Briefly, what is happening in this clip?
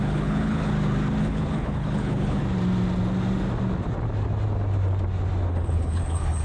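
Off-road pre-runner race truck's engine revving up and falling back over and over as it is driven hard through a rocky wash, with a constant rumble of tyres and chassis over rocks and gravel.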